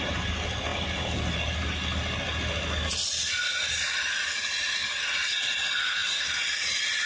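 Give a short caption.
Belt grinder with a steel sword blade pressed against the running abrasive belt: a steady, loud rasping hiss of metal being ground.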